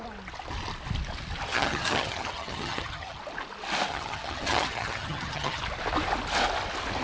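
Shallow floodwater splashing and sloshing as bamboo polo basket traps are thrust down into it and waded through, with louder splashes every second or two as the traps hit the water.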